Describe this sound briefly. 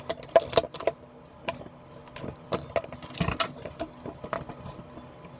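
Small metal hardware clicking and rattling in irregular bursts: a thick earth wire being fastened with a bolt and fitting to the soldering station's metal casing.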